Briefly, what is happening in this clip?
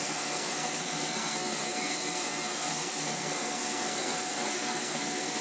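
DZ-1 radish washing machine running: its 200-watt electric motor spins two brush rollers under a water spray, making a steady whir with a constant hum and whine over the hiss of spraying water as daikon radishes are scrubbed.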